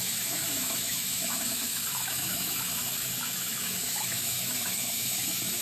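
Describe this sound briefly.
Tap water running steadily from a sink faucet, splashing over a kitten and hands held under the stream and into the basin.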